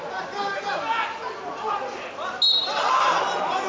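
Players shouting on a football pitch, cut through about two-thirds of the way in by one short, sharp blast of a referee's whistle, the loudest sound, stopping play for a foul; the shouting swells after the whistle.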